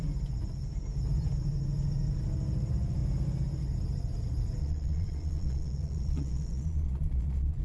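Drive belt on a 1964 Chevy II Nova's engine squealing under acceleration, a steady high-pitched squeal over the engine and road rumble heard inside the cabin, cutting off about seven seconds in. It is the belt slipping on the alternator pulley, which the owner puts down to a belt gone loose under the load of an electric fan wired to be always on.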